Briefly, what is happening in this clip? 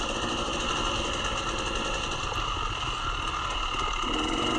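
Dirt bike engine running under load on the trail, its pitch wavering up and down with the throttle.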